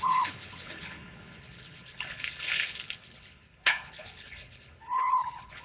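Infant long-tailed macaque giving short, high, arching coo calls: two at the start and two more near the end. In between come a brief rustle and, a second later, a single sharp click.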